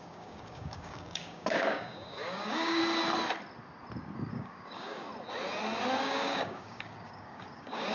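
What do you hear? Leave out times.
Cordless drill driver driving screws through a fabric garage-door side seal into the door jamb.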